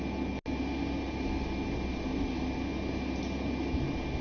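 Steady fan-like hum with hiss and a faint high whine, cut by a brief dropout under a second in.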